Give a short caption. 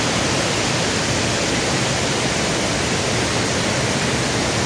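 Waterfall pouring into a rocky pool and river, a steady rush of water that does not let up.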